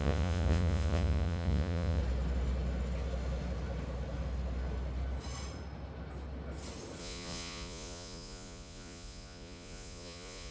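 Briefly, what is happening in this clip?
DE11 diesel-hydraulic locomotive passing and moving away.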